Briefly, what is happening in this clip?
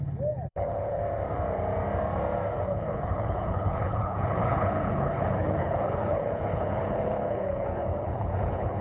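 Off-road vehicle engines revving hard through mud and water, the pitch rising and falling with the throttle.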